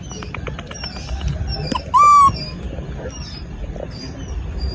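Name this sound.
monkey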